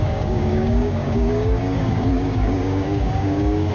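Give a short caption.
Inline-four sport bike engine pulling hard.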